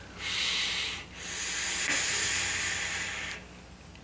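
A hit drawn through a Dead Rabbit rebuildable dripping atomizer on a mechanical mod: a short airy hiss, then a longer one of about two seconds as air is pulled through the airflow over the firing coil. A single faint click comes midway through the longer draw.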